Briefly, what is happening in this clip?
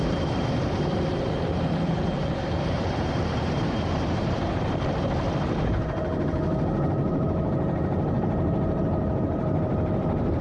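Helicopter engine and rotor running steadily in low flight, heard from on board.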